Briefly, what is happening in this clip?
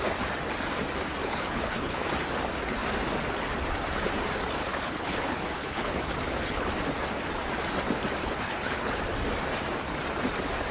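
Steady rush of lake water and wind, heard from a boat moving slowly across the water.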